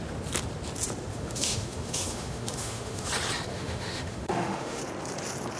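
Footsteps through grass and dry fallen leaves: a series of short, soft crunches roughly half a second apart over a steady low outdoor rumble, which drops away near the end.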